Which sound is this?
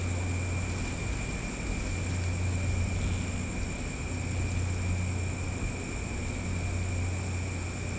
Soundscapes > Nature
250729 2926 PH Breezy night in a calm Filipino suburban area
Breezy night atmosphere in a calm Filipino suburban areas. (take 1) I made this recording at about 1:25AM, from the terrace of a house located at Santa Monica Heights, which is a costal residential area near Calapan city (oriental Mindoro, Philippines). One can hear the atmosphere of this place during a warm breezy night, with light wind in the leaves and plants, crickets and other insects chirping, and in the distance, some machineries, cows mowing, dog barking, and more. Recorded in July 2025 with an Olympus LS-P4 and a Rode Stereo videomic X (SVMX). Fade in/out applied in Audacity.